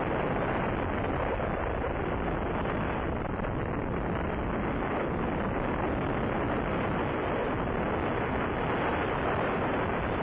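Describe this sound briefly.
Loud, steady wind rush over the microphone, mixed with the motorcycle's engine and road noise at highway cruising speed.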